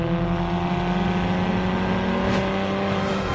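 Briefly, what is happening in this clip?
BMW M4 G82's twin-turbo straight-six under hard acceleration.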